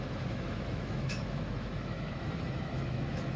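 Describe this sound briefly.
Twin outboard motors running at slow idle speed, a steady low hum.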